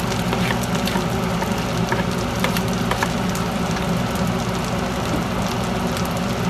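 Chopped onion and aromatics sizzling in hot oil in a stainless steel frying pan as they are scraped in from a cutting board and stirred, with scattered clicks of a metal spoon against the pan.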